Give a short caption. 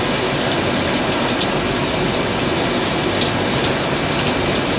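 Star SR-32 sliding-head CNC lathe running a machining cycle, with coolant gushing steadily over the tooling. There is an even wash of noise and a few faint steady whines.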